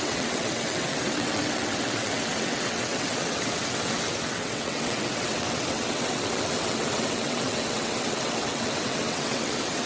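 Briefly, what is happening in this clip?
Shallow, fast-flowing stream rushing over rocks: a steady, even rush of running water.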